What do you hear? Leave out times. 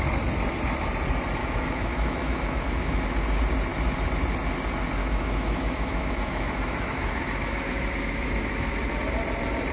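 Scania R tractor unit's engine idling steadily.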